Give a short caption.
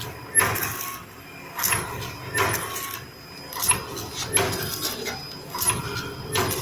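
Small vertical powder stick-bag packing machine running.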